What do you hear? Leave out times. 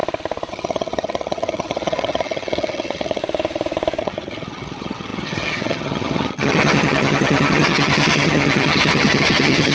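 Engine-driven portable circular sawmill ripping a sengon (albasia) log lengthwise. The engine runs with a steady, rapid beat.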